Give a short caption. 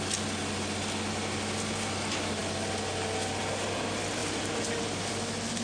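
Excavator's diesel engine running with a steady low drone.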